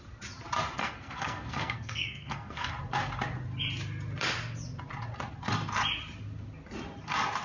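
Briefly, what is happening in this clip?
A red-whiskered bulbul hopping and fluttering about its wooden cage.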